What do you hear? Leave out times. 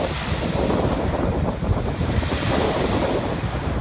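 Sea waves breaking on a shingle beach.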